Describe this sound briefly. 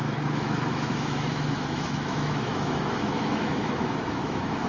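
Steady background rumble like distant road traffic.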